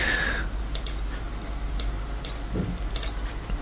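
Computer mouse buttons clicking a few times, some clicks in quick pairs, over a faint steady hum.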